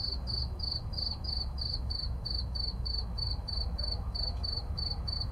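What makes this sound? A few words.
insect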